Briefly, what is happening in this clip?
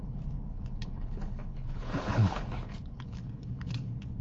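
Clear plastic TWSBI Eco fountain pens clicking and tapping against each other as they are taken out of a fabric pen case.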